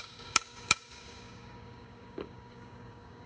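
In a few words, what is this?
metal tapping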